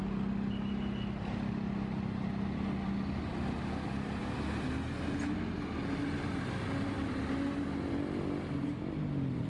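Diesel engine of a light truck carrying an excavator on its carrier bed, pulling uphill under load past close by. The engine note holds steady at first, then rises and shifts in pitch from about halfway through as the revs climb.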